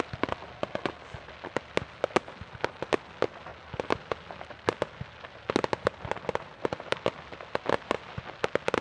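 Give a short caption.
Fireworks display.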